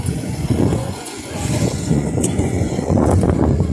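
A bus engine running close by, a low rumble that grows louder near the end.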